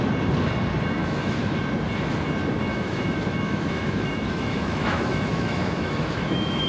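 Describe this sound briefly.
Freight train of covered hopper cars rolling slowly past a grade crossing, wheels clacking over the rail joints.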